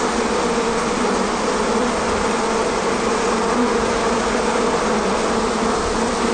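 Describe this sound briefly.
Dense, steady buzzing hum of a mass of honeybees at the hive entrance, workers fanning their wings and bees taking off. The colony is worked up and preparing to swarm.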